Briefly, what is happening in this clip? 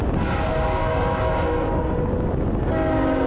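A Ferromex freight locomotive's air horn sounds a multi-note chord in four blasts.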